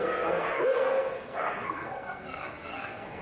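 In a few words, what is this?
dog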